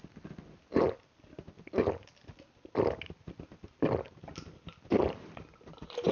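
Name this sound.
gulping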